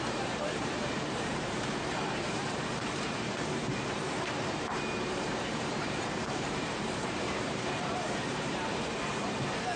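Steady rushing background noise, with faint voices underneath and a few light knocks.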